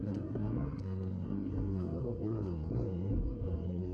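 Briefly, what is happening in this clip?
Off-road dirt bike engine running and being revved up and down repeatedly while the bike is bogged in deep mud.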